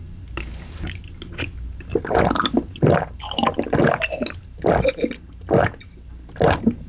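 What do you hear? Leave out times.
Close-miked eating sounds: instant ramen noodles slurped and chewed.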